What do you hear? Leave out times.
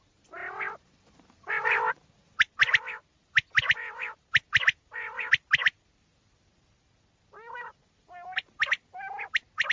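Common quail calling over and over: short, sharp high notes, often in quick pairs, mixed with lower, rougher calls.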